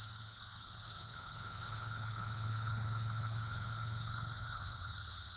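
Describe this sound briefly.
A chorus of cicadas droning continuously from the trees.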